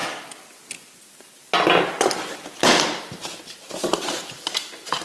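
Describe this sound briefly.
A sheet of drywall and a large metal square being handled on a workbench: scraping and sliding.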